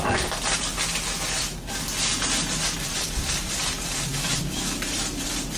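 Scrambled eggs sizzling in a wok, stirred with a wooden spatula and then tossed as the wok is shaken back and forth, with many small scrapes and clicks over the steady sizzle.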